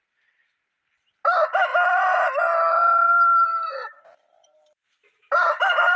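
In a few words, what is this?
rooster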